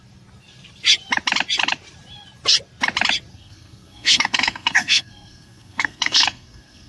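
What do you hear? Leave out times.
Bird-lure recording of common moorhen and snipe calls mixed together: quick runs of short, sharp calls, bunched into clusters with brief pauses between, repeating throughout.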